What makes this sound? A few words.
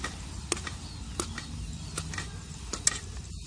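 hose reel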